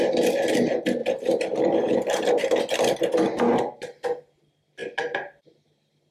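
Hard Parmesan-type cheese being grated on a stainless steel box grater: rapid rasping strokes for about four and a half seconds, then a few single scrapes and one short final burst.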